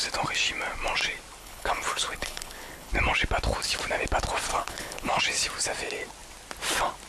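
A man whispering in French, close to the microphones.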